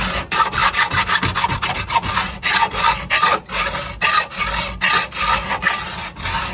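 Hand file rasping along the edge of a 5 mm aluminium plate clamped in a vise, in quick repeated strokes: deburring and dressing the rough bandsaw-cut edges.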